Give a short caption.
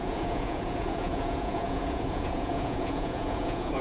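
ER2 electric multiple unit running along the track, heard from inside the driver's cab: a steady running noise with a constant whine through it.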